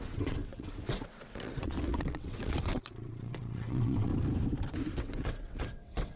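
Snowmobile engine running under helmet-camera noise, broken by sharp knocks and scraping of snow and hard plastic. A cut about two and a half seconds in brings a steady low engine hum that swells about a second later.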